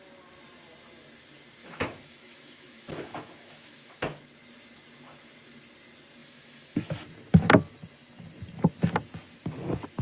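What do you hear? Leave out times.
Handling noise from a phone: a few separate knocks.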